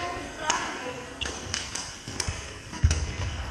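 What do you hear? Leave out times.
Badminton rally on a wooden gym floor: sharp cracks of rackets striking the shuttlecock, sneaker squeaks and footfalls.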